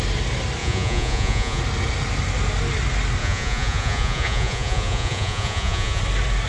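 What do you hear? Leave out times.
A car's steady low rumble, with faint voices in the background.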